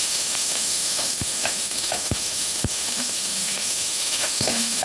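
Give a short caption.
Onions and garlic sizzling in hot oil in a pot: a steady frying hiss, with scattered clicks and scrapes of a slotted metal spatula stirring against the pot.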